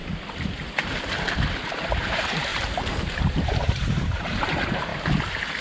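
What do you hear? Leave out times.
Water splashing and sloshing irregularly as people wade through shallow water hauling a fishing drag net, with wind rumbling on the microphone.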